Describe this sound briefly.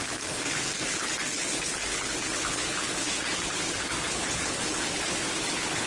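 Steady rain of moderate intensity falling on tiled paving and a lawn: an even hiss with many close, sharp drop splashes.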